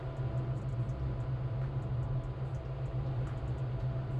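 Twin outboard motors running steadily with the boat under way, a constant low drone with a rush of wind and water over it.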